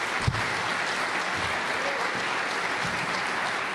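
Audience applauding steadily, with a low thump about half a second in.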